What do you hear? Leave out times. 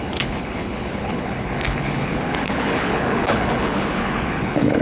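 Trading cards in plastic holders being set down and arranged on a table: scattered light clicks and taps over steady background noise.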